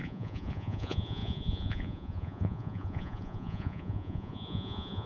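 Water splashing and dripping as a cast net is hauled up out of a shallow flooded ditch, with small splashes and drips throughout.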